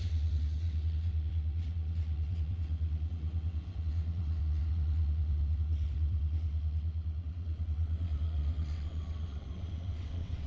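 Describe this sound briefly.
BNSF double-stack intermodal freight train rolling past, a steady deep rumble of its railcars and a locomotive.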